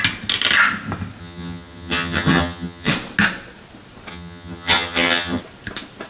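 Metal spoon scraping and knocking inside a container of hard, solid coconut oil, in several separate jabs and scrapes.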